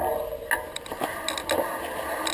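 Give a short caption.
Mountain bike riding downhill on a rough dirt and stone singletrack: continuous tyre noise and bike rattle, with frequent sharp knocks as the wheels strike rocks and roots.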